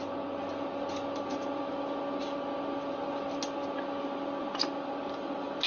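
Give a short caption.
Felt-tip marker scratching faintly on paper as a small picture is coloured in.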